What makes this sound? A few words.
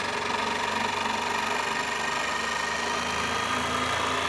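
jigsaw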